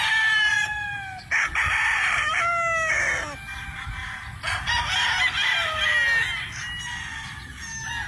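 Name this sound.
rooster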